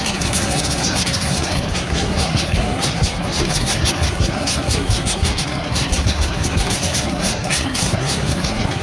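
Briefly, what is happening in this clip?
Folded cotton pad rubbing pastel powder onto paper: a faint, soft scrubbing.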